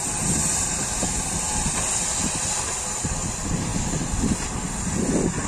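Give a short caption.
Distant New Holland TD100D diesel tractor running steadily as it pulls a fertilizer spreader.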